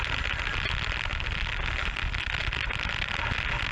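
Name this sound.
kart engine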